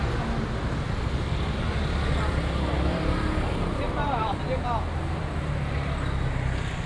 桃園果菜市場, Taoyuan City - Vegetables and fruit wholesale market
walking in the Vegetables and fruit wholesale market
Taoyuan District, Taoyuan City, Taiwan